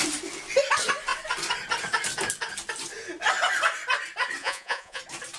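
People laughing and chuckling in short bursts.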